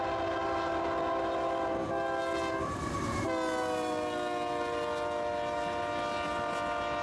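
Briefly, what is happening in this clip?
Union Pacific freight train approaching at speed: its rumble grows louder.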